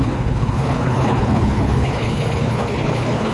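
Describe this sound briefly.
Honda CBR125R's single-cylinder four-stroke engine idling steadily.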